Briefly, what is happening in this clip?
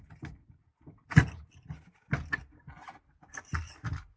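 Irregular clicks, knocks and scraping of a car's plastic fuel pump module being turned and seated into the fuel tank opening by hand.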